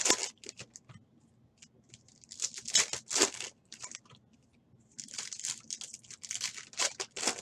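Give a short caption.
Foil trading-card packs being torn open one after another, the wrappers ripping and crinkling.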